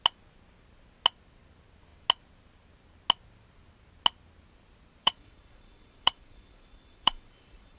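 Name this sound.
wall clock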